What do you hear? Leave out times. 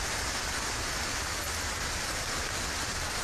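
Steady, even hiss of outdoor background noise with no distinct events in it.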